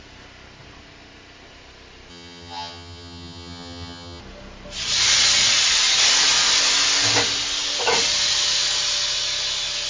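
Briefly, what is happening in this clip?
A car on a chassis dyno runs quietly with a few knocks.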